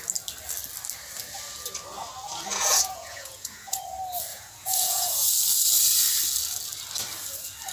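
Rice batter hissing faintly as it is ladled onto the hot clay chitoi pitha mould, with a few small clicks of the ladle. Chickens cluck briefly in the background.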